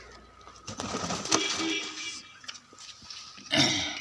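Domestic pigeons cooing inside a cloth-covered wooden coop, mixed with rustling and scraping. A louder knock comes near the end.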